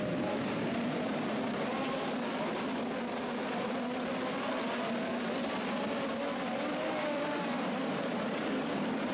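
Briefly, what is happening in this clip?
Several midget race car engines running hard around a dirt oval. Their overlapping notes form a steady, loud drone whose pitches waver up and down as the cars go through the turns.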